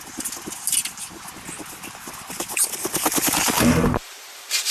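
Irregular crunching and clicking of someone working on foot with rope and wire rigging. It grows denser and louder until it cuts off abruptly about four seconds in, and a short burst of the same comes near the end.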